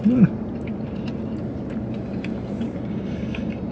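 A person chewing a mouthful of burger: faint, scattered small wet clicks over a steady low hum. About a third of a second in there is a brief hummed voice sound.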